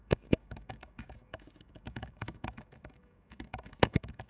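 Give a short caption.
Typing on a computer keyboard: a quick, irregular run of keystrokes, with a few louder strokes among them.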